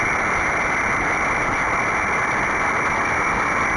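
Spitfire Mk.IX's Rolls-Royce Merlin V12 engine running steadily in flight, heard from inside the cockpit as an even, unbroken drone mixed with airflow.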